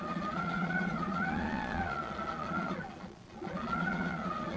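HQ Simply Sixteen quilting machine stitching: a motor whine that rises and falls in pitch as its speed changes, over a fast needle buzz. It drops away briefly twice, a little past the middle and near the end.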